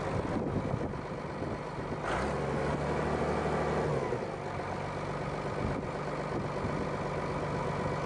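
A red cab tractor's diesel engine running steadily at low revs, its note shifting slightly as the tractor creeps forward and then stands idling. A brief burst of noise comes about two seconds in.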